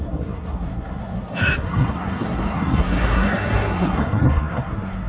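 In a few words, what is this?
vehicle horn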